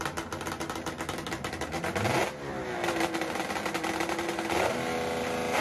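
Drag-racing snowmobile engines revving hard, a rapid stream of firing pulses. The revs drop back about two and a half seconds in and climb again near the end.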